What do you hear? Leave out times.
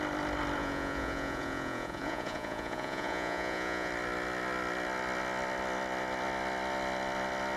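Jawa 20 Pionýr moped's single-cylinder two-stroke engine running under way. Its revs sink slowly.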